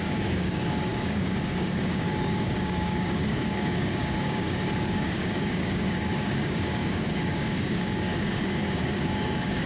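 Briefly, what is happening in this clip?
Boeing 787-8's Rolls-Royce Trent 1000 turbofan at climb thrust after takeoff, heard from inside the cabin beside the engine.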